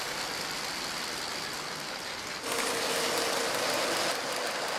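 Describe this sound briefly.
LEGO train running on plastic LEGO track: a steady mechanical whirr and rattle of the small electric motor and wheels.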